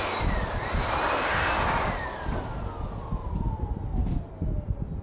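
Corded electric air blower blowing into a repaired Holset turbocharger cartridge, spinning the turbo shaft with a high whine. About two seconds in the blowing eases off and the whine falls steadily over about three seconds as the rotor coasts down freely.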